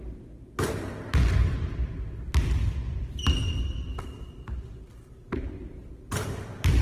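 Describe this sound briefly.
Basketball bouncing on a hardwood gym floor: repeated thuds, some in short runs that die away as the ball settles, each ringing in the hall's echo. A few short high squeaks are heard now and then.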